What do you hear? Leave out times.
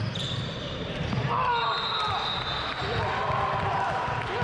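Basketball being dribbled on a hardwood court, with short high squeaks of sneakers and players' shouts, all echoing in a large hall.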